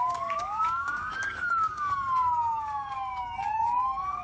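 Police car sirens wailing, two of them out of step, each tone rising and then falling slowly over a few seconds.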